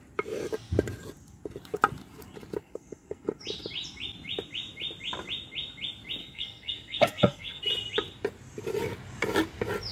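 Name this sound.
bird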